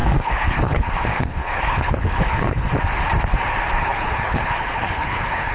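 Wind buffeting the microphone of a handlebar-mounted Insta360 action camera on a road bike at speed, with tyre and road rush underneath. The gusting is choppy at first and settles into a steadier rush about halfway through.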